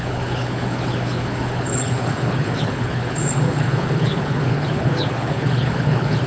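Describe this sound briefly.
Street ambience: a steady low hum of an idling vehicle engine.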